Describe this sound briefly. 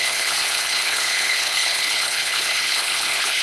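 Jigsaw cutting a sheet of plexiglass.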